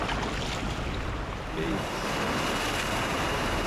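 Sea waves washing and breaking over shore rocks, the surf swelling louder about halfway through.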